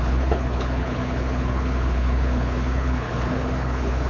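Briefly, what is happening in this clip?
Tractor-driven Cloverdale 500 T vertical feed mixer running steadily under load, its auger turning and cutting a wet baleage bale of first-cut alfalfa grass. The tractor engine, at about 1200 RPM, gives a constant low drone, with a few faint clicks.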